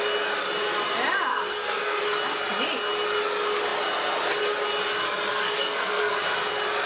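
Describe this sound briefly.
DEIK 2-in-1 cordless stick vacuum running steadily on continuous mode, a motor whine over rushing air, as its floor head picks up dirt from a linoleum floor.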